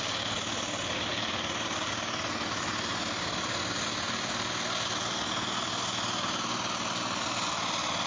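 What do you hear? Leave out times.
Minneapolis-Moline G1350 pulling tractor's turbocharged diesel engine running hard under load as it drags the weight sled. The sound is steady throughout, with a high whine held above the engine note.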